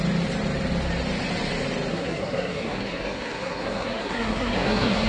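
Steady mechanical hum and hiss of a running motor in the background, with a low rumble that swells slightly near the start and again near the end.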